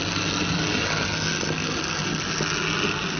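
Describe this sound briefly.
N-scale model steam tank locomotive (class 64) running along the track, a steady electric-motor whir and mechanical rattle.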